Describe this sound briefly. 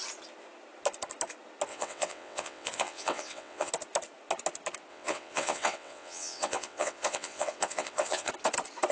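Typing on a computer keyboard: runs of quick keystroke clicks, with a couple of short pauses.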